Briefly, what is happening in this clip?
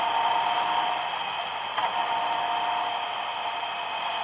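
Steady wind rush and engine drone from a motorcycle cruising along a road, picked up by a camera mounted on the bike.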